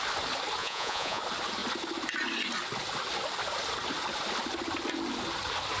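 Water running and splashing steadily.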